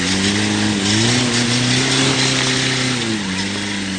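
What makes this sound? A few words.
truck engine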